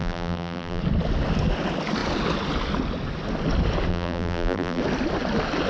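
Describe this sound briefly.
Wind rumbling on the microphone over small waves washing onto a sandy beach: a steady rushing noise with uneven low gusts.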